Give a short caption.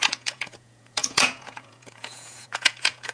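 A film camera's mechanism being worked by hand: a run of small sharp clicks and ratchet ticks from its knurled dial and film-loading parts.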